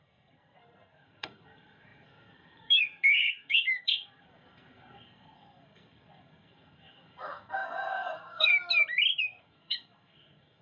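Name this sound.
thrush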